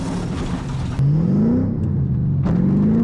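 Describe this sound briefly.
LS V8 engine of a swapped Mazda RX7, heard from inside the stripped cabin, pulling through the gears: its note climbs in pitch several times and drops back at each shift.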